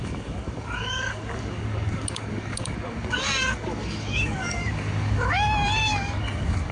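A hungry ginger stray cat meowing: four meows, each rising then falling in pitch, the last near the end the longest and loudest. Two sharp clicks come in the middle.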